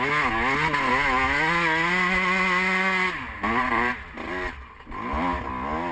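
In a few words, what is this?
dirt bike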